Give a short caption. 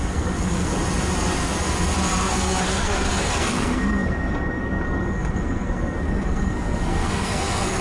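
Road noise and wind rush from a pickup truck driving along a road, heard from the open truck bed.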